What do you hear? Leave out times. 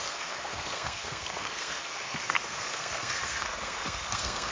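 Stream of water running down from a frozen waterfall, a steady rushing.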